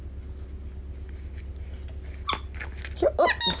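Rubber dog toy ball squeaking in a few short bursts, with clicks, during the last second and a half after a quiet start.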